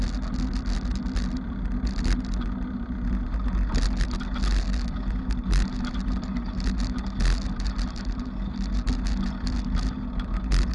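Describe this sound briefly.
Bicycle ride noise: a steady low rumble with frequent rattles and clicks.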